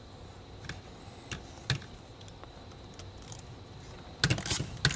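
A few faint clicks and rustles from handling a fabric parking brake boot, then about four and a half seconds in a quick run of sharp ratcheting clicks: a nylon zip tie being pulled tight around the boot.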